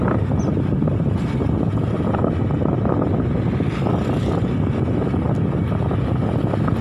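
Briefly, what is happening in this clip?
Motorcycle riding along a rough road.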